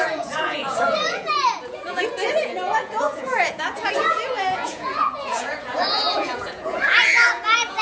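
Several young children's voices chattering and calling out over one another, high-pitched and overlapping.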